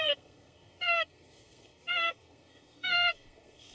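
White-faced capuchin monkey calling: four short, pitched calls about a second apart, each dropping in pitch at its end.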